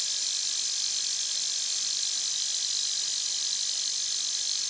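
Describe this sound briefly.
ProtoTRAK milling machine's spindle drive spinning a 6-inch three-jaw chuck with a steady, high-pitched whine of several tones.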